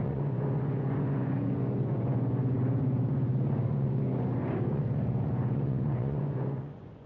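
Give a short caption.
Lockheed Super Constellation's four radial piston engines and propellers droning steadily on approach with the landing gear down, with a fast even propeller beat.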